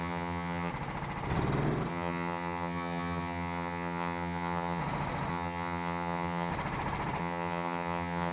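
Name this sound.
go-kart engine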